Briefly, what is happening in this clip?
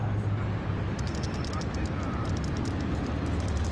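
Steady city traffic rumble from a busy street, with indistinct voices of people nearby.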